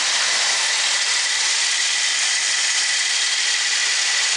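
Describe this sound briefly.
Holden VF Commodore SV6's 3.6-litre LFX V6 idling, heard close up in the open engine bay.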